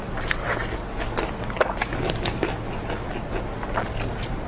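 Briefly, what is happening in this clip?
Close-miked eating: irregular wet mouth clicks and smacks of chewing, over a steady low rumble.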